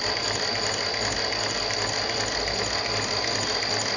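Mannan King chain stitch embroidery machine running steadily, with an even low hum and a thin high whine.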